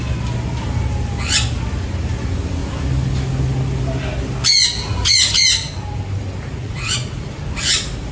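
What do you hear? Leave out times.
Cockatoo giving short, harsh squawks.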